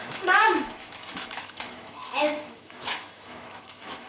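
A dog whining in three short high-pitched cries. The first, about half a second in, is the loudest and falls in pitch.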